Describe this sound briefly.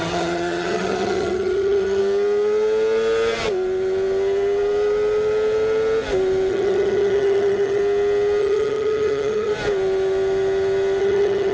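Honda CBR400 NC23's inline-four engine at high revs under hard acceleration.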